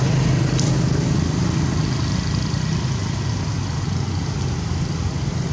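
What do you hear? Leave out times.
Steady low rumble of background noise.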